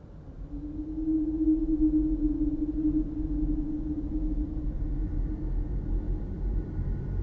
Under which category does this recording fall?
Soundscapes > Other